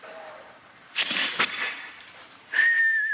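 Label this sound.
whistle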